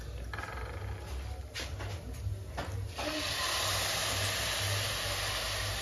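Milk poured into a hot kadai of grated carrots cooking in ghee, with a steady sizzle that sets in about halfway through. A few faint knocks come before it.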